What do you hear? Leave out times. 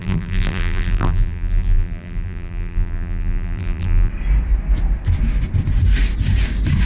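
Hands pressing and smoothing a sheet of card onto hot glue on a tabletop: light rustling of the paper with scattered small clicks and taps.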